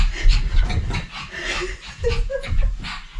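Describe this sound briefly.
Small dog panting hard during rough play, mixed with low thuds on the carpeted floor.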